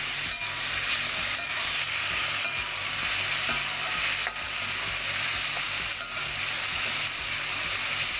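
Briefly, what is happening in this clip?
Chopped tomatoes, onion and green chilli sizzling in hot oil in a metal kadai while a metal ladle stirs and scrapes against the pan, with a few short knocks of the ladle on the metal.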